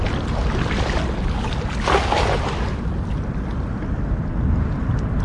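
Wind rumbling on the microphone over the sound of water, with two brief louder rushes of noise, one at the start and one about two seconds in.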